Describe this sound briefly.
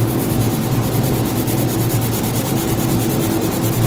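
Coloured pencil scratching on paper in steady back-and-forth shading strokes, over a constant low hum.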